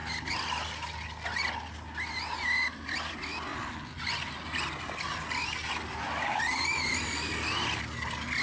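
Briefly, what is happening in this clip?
Arrma brushless-electric RC truck driving on concrete: the motor's whine rises and falls with the throttle over the scrub and squeal of its tyres.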